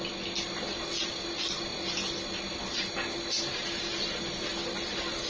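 Close-miked chewing and mouth sounds: short wet clicks and crunches, roughly twice a second, over a steady faint hum.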